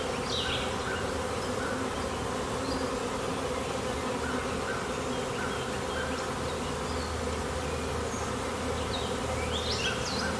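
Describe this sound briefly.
Honeybees humming steadily around a hive as a newly caught swarm moves in from a swarm trap: a faint, even hum.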